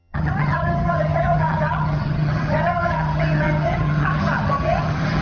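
Silent for about half a second, then a commentator's raised voice over a low, steady engine running underneath.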